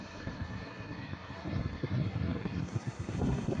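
Riding noise on a moving motorcycle: an uneven, gusty wind rumble on the microphone over engine and road noise. It grows louder about three seconds in.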